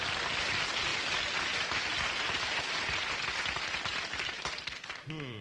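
Studio audience applauding, dying away near the end. Just before it ends, a voice slides down in pitch.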